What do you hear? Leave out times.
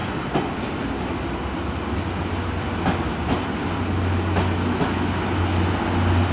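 EF81 electric locomotive hauling a rake of 12-series passenger coaches past at close range.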